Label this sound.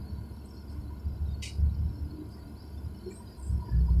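vehicle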